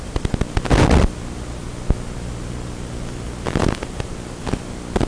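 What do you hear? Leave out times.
Steady static hiss on an FPV quadcopter's DVR recording, broken by scattered crackling clicks.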